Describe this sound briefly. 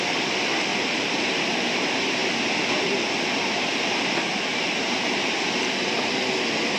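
Rushing river rapids pouring over rocks: a steady, unbroken roar of water.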